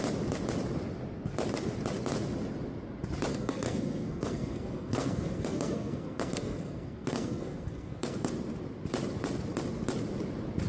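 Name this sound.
fireworks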